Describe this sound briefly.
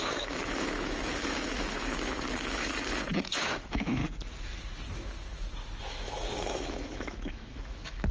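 A person eating noisily on purpose: loud crunching and chewing, with a few sudden loud noises along the way.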